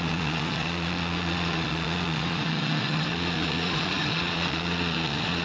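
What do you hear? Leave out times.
Riding rice transplanter's small engine running at a steady speed as the machine plants across a flooded paddy, growing gradually louder as it comes closer.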